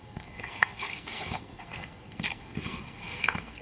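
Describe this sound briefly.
A person chewing a mouthful of seasoned air-fried salmon.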